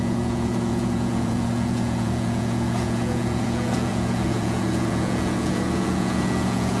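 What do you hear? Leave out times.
Caterpillar CS-563C single-drum road roller's diesel engine running steadily at work, a steady engine note over a fast low pulsing.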